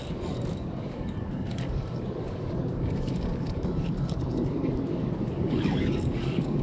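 Motorboat engine running out on the water, growing louder toward the end, under wind and water noise, with a few light clicks from the spinning reel being worked.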